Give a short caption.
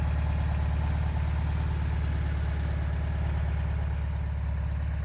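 1971 Volkswagen Super Beetle's air-cooled flat-four engine idling steadily, heard close up in the open engine compartment.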